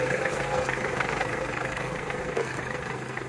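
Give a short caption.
Four-wheel-drive SUV's engine running steadily as it drives slowly along a dirt track, fading slightly as it moves off.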